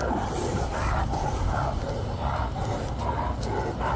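Two Great Danes play-fighting, giving a run of short vocal sounds, two or three a second.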